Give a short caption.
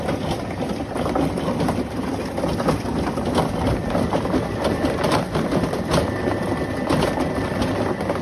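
A few sharp knocks.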